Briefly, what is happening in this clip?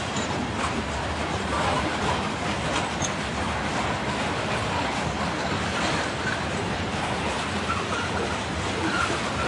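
Covered hopper cars of a freight train rolling past at close range: a steady rumble of steel wheels on rail, with the clickety-clack of wheels crossing rail joints.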